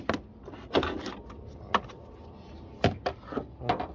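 Plastic air-intake ducting and air-box parts being unclipped and pulled out of a car engine bay by hand: a series of sharp plastic clicks and knocks, about eight in all, irregularly spaced.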